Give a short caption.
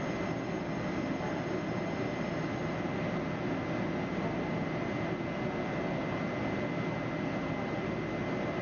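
GE E42C (TRA E200-class) electric locomotive standing with its equipment running: a steady hum and whir of blowers with a fixed whine.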